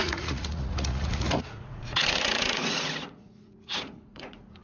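Cordless impact wrench on a long extension, hammering in a short loud rattle about two seconds in as it breaks loose an 18 mm strut top-mount nut. Light clicks of the socket and extension come before it, and a single click follows.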